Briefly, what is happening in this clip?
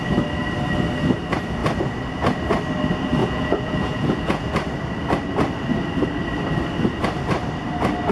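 Metro-North M7A electric multiple-unit train passing close by and picking up speed.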